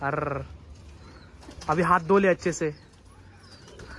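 Domestic pigeons cooing, with a short voiced call near the start and a few spoken words about two seconds in.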